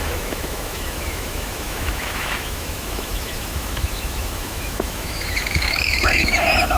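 A bird calling near the end, a burst of rapid notes lasting about two seconds, over a steady low rumble of wind. There is a single sharp tap about five seconds in.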